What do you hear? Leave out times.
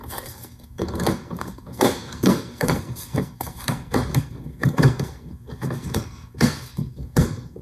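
Plastic clutch side panel of a Polaris snowmobile being fitted back on by hand.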